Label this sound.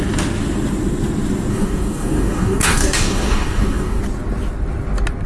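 air rifle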